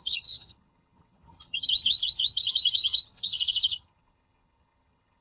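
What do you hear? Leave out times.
European goldfinch singing.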